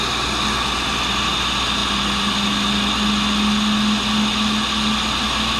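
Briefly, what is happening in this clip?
80-year-old tool and cutter grinder switched on: its motor and diamond cup wheel spin up.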